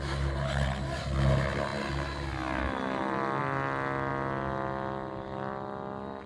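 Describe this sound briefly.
Align T-Rex 700E electric RC helicopter in flight.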